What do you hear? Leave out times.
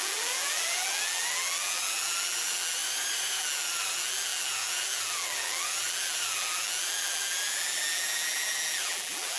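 High-pressure abrasive waterjet hissing steadily as it drives the chain of a chainsaw bar.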